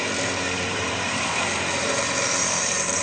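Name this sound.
milling machine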